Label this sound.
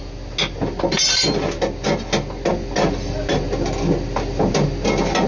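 screwdriver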